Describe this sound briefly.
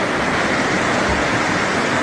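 Muddy flash-flood torrent rushing down a street, a steady rush of water from a small stream swollen by days of continuous rain.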